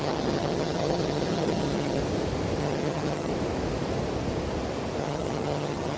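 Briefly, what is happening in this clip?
Ocean surf breaking and washing up a sandy beach, a steady rush that swells louder a few times as waves come in.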